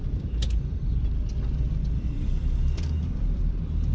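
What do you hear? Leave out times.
Truck's diesel engine running at low speed, heard from inside the cab as a steady low rumble.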